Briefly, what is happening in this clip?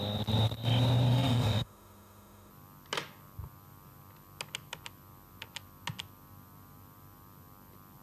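Small car engine starting and pulling away, the engine note rising in pitch in a few steps as it accelerates.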